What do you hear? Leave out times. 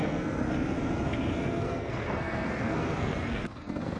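Enduro motorcycle engine running steadily at cruising speed with wind noise.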